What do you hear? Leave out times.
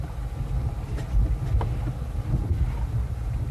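A car driving on a rough dirt road, heard from inside the cabin: a steady low rumble of engine and tyres, with scattered knocks and rattles as it goes over rocks and bumps.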